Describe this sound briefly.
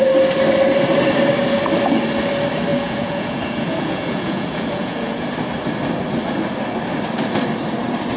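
Virgin Pendolino electric train moving away along the platform.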